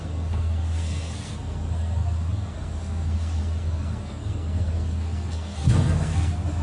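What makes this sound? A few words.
machine hum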